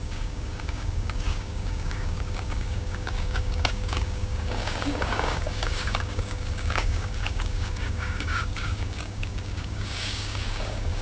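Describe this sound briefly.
Small clicks and rustles of a red patent-leather high-heel sandal being handled and its ankle-strap buckle fastened, over a steady low hum.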